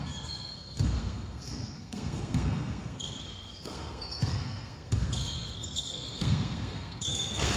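Basketball bouncing on a wooden indoor court, a thud about once a second at an uneven pace, with short high squeaks of sneakers on the floor between the bounces.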